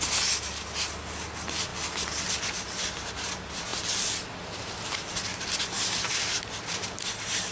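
Sheets of 6x6 scrapbook paper rustling and rubbing against each other as they are fanned and leafed through by hand, in soft irregular swishes.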